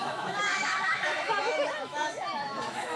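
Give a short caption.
Several people talking over one another, no single clear voice.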